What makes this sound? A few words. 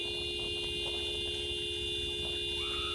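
vehicle horn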